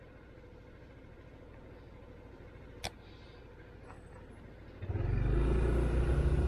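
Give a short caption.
Yamaha NMAX 155 scooter under way, its engine running beneath heavy wind rumble on the camera mic.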